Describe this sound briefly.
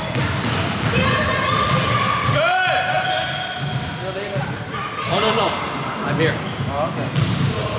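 Youth basketball game in a large echoing gym: a ball being dribbled, sneakers squeaking on the hardwood, and children and adults calling out.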